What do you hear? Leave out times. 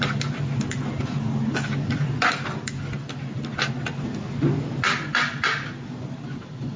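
Irregular sharp clicks and taps of small plastic toy pieces being handled, with quick runs of clicks in a few places, over a faint steady low hum.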